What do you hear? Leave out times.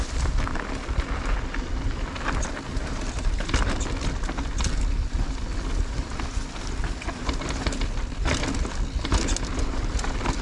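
Mountain bike descending a dirt trail at speed: continuous wind and rolling rumble on the bike-mounted camera, with frequent rattles and knocks as the bike goes over bumps.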